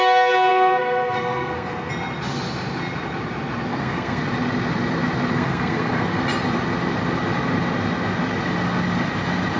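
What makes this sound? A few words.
locomotive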